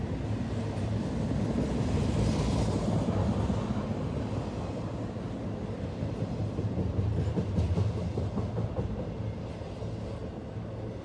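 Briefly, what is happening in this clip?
Double-stack intermodal freight train rolling past: the steady rumble and rattle of loaded well cars on steel wheels, with scattered clicks. The sound swells and eases.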